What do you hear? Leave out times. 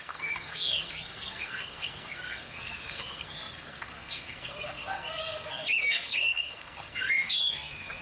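Orange-headed thrush (anis merah) singing in a harsh voice.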